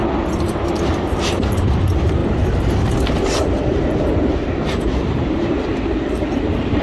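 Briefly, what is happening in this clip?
Dogs playing in snow close to the microphone, over a steady low rumble of wind and handling on the mic.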